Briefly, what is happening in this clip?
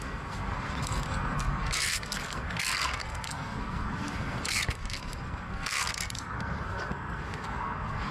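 Via ferrata carabiners and hands scraping and clinking on the steel safety cable in several short, sharp bursts, over a steady low rumble of wind and handling noise on the microphone.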